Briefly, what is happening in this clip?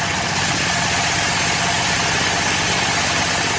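A single-cylinder Dongfeng (dompeng) diesel engine runs steadily, driving a homemade table circular saw that is ripping a long plank.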